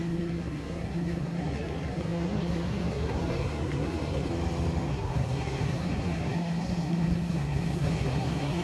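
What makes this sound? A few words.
lawnmower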